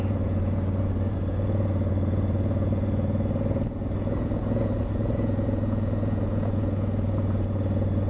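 Motorcycle engine running steadily at low speed on a dirt road, heard from the bike itself, easing off briefly about three and a half seconds in.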